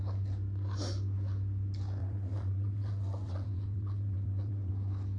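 Soft wet chewing and mouth smacks from someone eating spicy green papaya salad with a closed mouth, a few scattered clicks and squelches, over a steady low hum.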